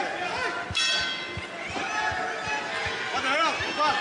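Round bell struck once about a second in to start the round, its ring fading over a second or so, over arena voices with a shout near the end.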